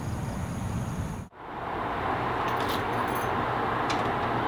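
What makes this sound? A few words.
ambience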